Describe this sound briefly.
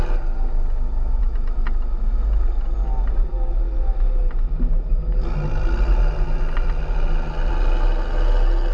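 Fendt 926 Vario tractor's six-cylinder MAN diesel engine running steadily under load while towing a full silage trailer, heard close up from outside the cab.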